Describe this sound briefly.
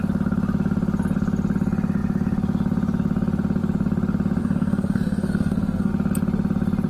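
An engine aboard a small fishing boat running steadily at an unchanging speed, its even hum loudest in the low range.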